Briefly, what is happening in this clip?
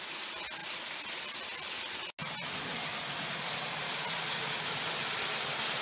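Small garden waterfall: a steady rush of falling water.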